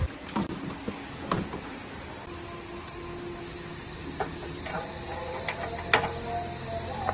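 Steady high insect trilling, with a few sharp clicks and knocks scattered through it.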